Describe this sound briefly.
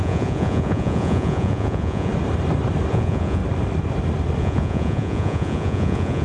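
TVS scooter's small engine running steadily at cruising speed, mixed with wind and road noise.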